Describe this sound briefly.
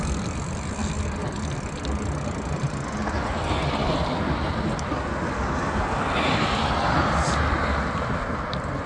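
Dense city road traffic: a steady wash of engine and tyre noise from many passing vehicles, with a few faint clicks.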